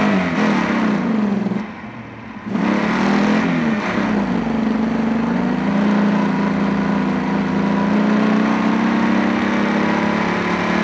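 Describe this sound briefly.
Stock car engine racing flat out, heard on board, the revs rising and falling as the throttle is lifted and reapplied for the turns.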